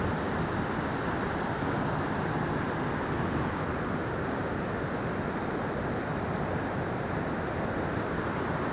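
Whitewater cascade of a mountain creek rushing over granite ledges and boulders, a steady loud rush of water.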